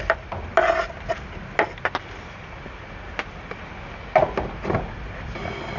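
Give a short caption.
Cooking at a camp stove: sharp knocks and clicks of a pot, lid and wooden spoon, with a run of taps and scrapes as chopped cabbage is scraped off a wooden board into the pot.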